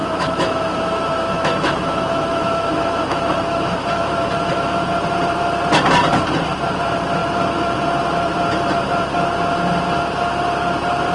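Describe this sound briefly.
Railroad motorcar (speeder) running along the track: steady engine and wheel-on-rail noise with a whine that dips.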